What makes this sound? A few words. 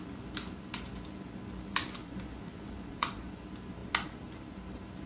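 meter button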